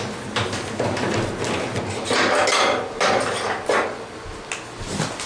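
Short metallic scrapes and clicks, about half a dozen, as a nut driver works the screw of a Maytag Neptune dryer's top-lid hold-down bracket and the bracket is twisted free of the cabinet.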